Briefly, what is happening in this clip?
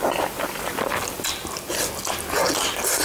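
Close-miked eating of Chapagetti black-bean instant noodles: steady chewing with a run of small wet mouth clicks and smacks.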